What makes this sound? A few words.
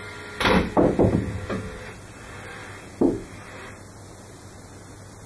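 golf putt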